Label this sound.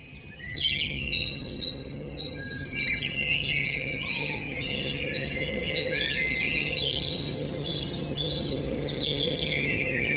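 birds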